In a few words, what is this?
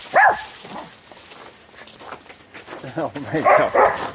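dog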